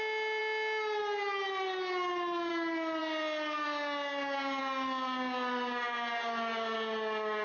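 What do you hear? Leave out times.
E57 electromechanical fire-brigade siren on a roof mast, sounding for the monthly siren test.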